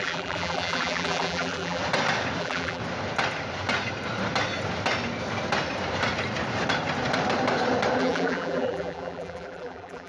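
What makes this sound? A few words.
freight train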